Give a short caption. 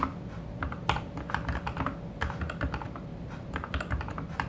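GK61X mechanical keyboard with lubed and filmed Gateron Red Ink V2 linear switches, DSA keycaps and a stainless steel plate, typed on slowly on a desk mat: a steady run of keystrokes with no pauses of more than a moment.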